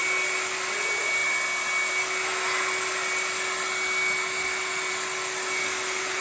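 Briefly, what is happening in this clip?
Canister vacuum cleaner's motor running steadily, air rushing from its blower port, with a high steady whine throughout.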